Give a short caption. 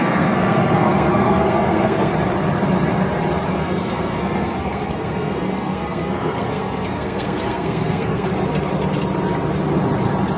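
Waste-cable recycling line running: a cable pre-shredder and its belt conveyors give a steady machine drone with a low hum and a thin whine, over scattered light ticks.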